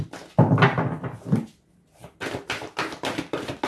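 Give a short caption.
A deck of oracle cards being shuffled by hand, giving spells of quick dense clicking and riffling.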